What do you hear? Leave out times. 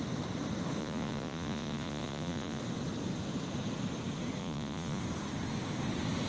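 Ocean surf breaking on a sand beach: a steady wash of waves.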